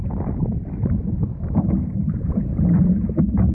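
Sea water sloshing and splashing against a camera at the water's surface: a muffled low rumble with irregular small splashes.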